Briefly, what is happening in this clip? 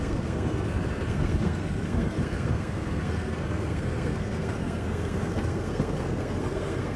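2018 Honda Africa Twin Adventure Sports' parallel-twin engine running as the motorcycle rides along.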